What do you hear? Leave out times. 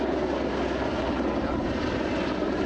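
Italian Navy SH-101A (AgustaWestland AW101) helicopter flying past: a steady, loud rumble of its main rotor and turbine engines.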